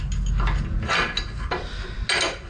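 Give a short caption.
Ratchet spanner clicking in quick runs, with short pauses, as the nuts on the coil-spring suspension studs of a 7.25-inch gauge locomotive chassis are tightened.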